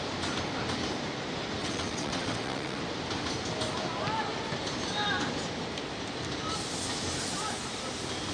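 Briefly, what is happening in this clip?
Football match on the pitch.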